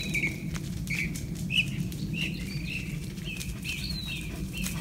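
Birds chirping in short, scattered calls over a steady low rumble from a phone being carried on the move.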